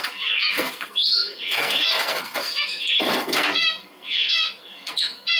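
Red-rumped parrots chirping and twittering in quick, repeated short phrases, with bursts of wing flapping as birds fly about, the loudest a little past the middle.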